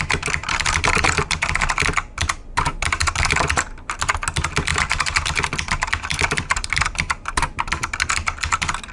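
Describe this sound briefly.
Fast typing on a KBParadise V80 mechanical keyboard with Matias Click switches (clicky Alps clones) and ABS keycaps: a dense run of sharp key clicks.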